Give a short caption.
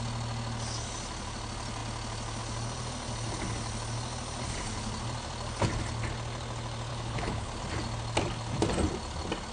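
Republic Services automated side-loader garbage truck.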